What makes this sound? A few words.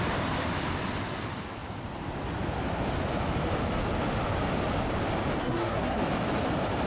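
floodwater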